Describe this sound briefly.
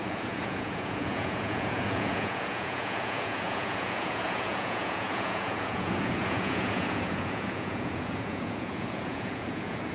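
Sea surf breaking and washing over a rocky shore: a continuous rushing of waves that swells louder several times as bigger waves come in.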